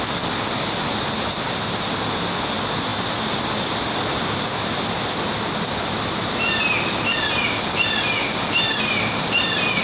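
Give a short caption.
Steady, high-pitched chorus of insects trilling without a break.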